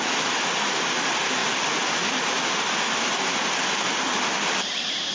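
Steady rush of falling water from a waterfall. About four and a half seconds in it cuts abruptly to a quieter steady hiss with a high-pitched ringing tone.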